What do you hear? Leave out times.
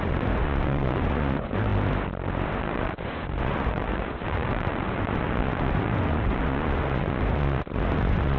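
FPV flying wing's electric motor and propeller heard from on board: a loud, rough, steady drone mixed with the rush of air.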